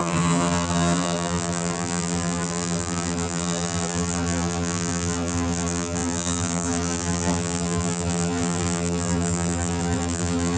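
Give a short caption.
Honeybees buzzing steadily around an open hive, a low even hum, with a steady high-pitched insect chorus above it.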